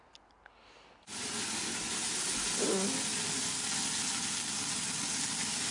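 Steaks sizzling loudly in a hot stainless steel frying pan, cutting in suddenly about a second in after a quiet moment with a few small clicks.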